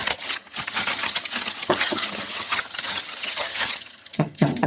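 Tissue paper crinkling and rustling as it is pulled off a small wrapped item, thinning out about four seconds in, with a few light knocks near the end.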